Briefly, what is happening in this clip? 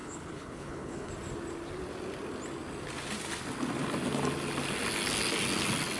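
A mountain bike passing close on a dirt forest trail.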